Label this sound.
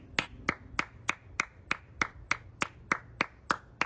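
hand clapping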